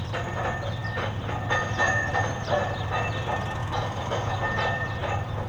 Ta'Zuta quarry, Dingli, Siġġiewi, Malta - quarry ambience
Ta'Zuta quarry, operates a ready mixed concrete batching plant and a hot asphalt batching plant, ambience from above
(SD702, AT BP4025)
Ħad-Dingli, Malta, 6 April 2017